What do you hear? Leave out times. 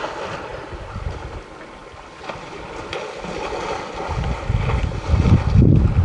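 Wind buffeting the microphone.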